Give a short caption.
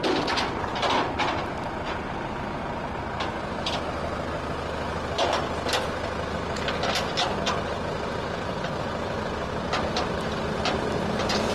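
Flatbed tow truck's engine running steadily, with irregular sharp metallic clanks and clicks as hooks and tie-down straps are fastened to the wrecked car's wheel.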